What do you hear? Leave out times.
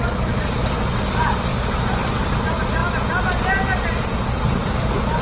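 Concrete transit mixer truck's diesel engine running steadily while it discharges concrete.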